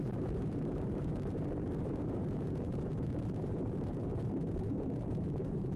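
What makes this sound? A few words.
jet airliner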